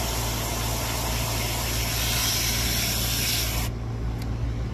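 Garden hose spray nozzle rinsing a reusable cotton gauze air filter: a steady, loud hiss of water jetting onto the pleated filter. It drops away about four seconds in.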